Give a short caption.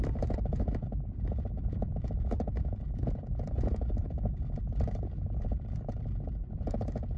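Car driving along a town street, heard from inside the cabin.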